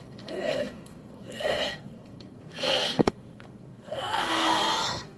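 A person's breathy vocal sounds in four short bursts, the last the longest, with two sharp clicks, one about two and a half seconds in and one near the end.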